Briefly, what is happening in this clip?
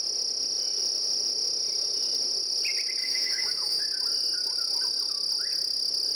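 Insects trilling in a loud, steady, high-pitched chorus that never breaks.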